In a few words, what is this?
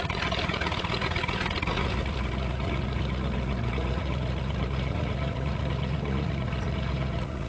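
car engine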